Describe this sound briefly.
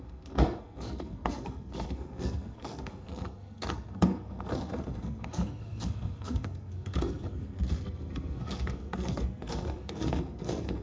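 A wrench working the lock nuts off an HHO dry cell's end-plate bolts.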